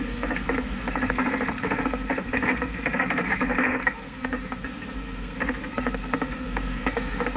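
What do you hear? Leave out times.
A vehicle driving along a winding road. The engine and road noise run continuously, broken by many small rattling clicks.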